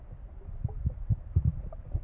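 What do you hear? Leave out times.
Muffled underwater noise on a diver's camera: a low rumble with small clicks and knocks.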